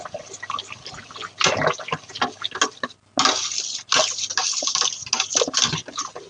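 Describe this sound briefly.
Wire whisk stirring a thick, milky soup base in a stainless steel pot: irregular clicking and scraping of the wires against the pot along with wet liquid sounds, with a few sharper knocks.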